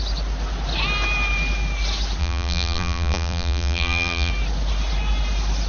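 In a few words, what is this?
sheep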